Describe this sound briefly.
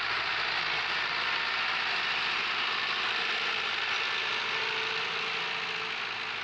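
New Holland 640 tractor's diesel engine running steadily while pulling a disc plough through the soil.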